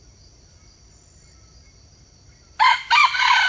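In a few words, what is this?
rooster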